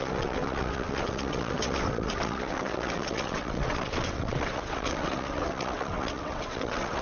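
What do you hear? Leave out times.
Electric enduro motorcycle with an MG160A 12 kW motor ridden over a dirt trail at part throttle: a faint whine that wavers up and down with speed under a steady rush of wind and ground noise, with frequent knocks and rattles from the bike over rough ground.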